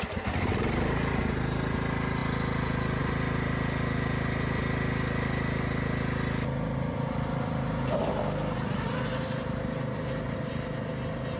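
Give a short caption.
Riding lawn mower engines being cranked and started, one turned over with a screwdriver in the ignition switch, catching with rough, uneven running.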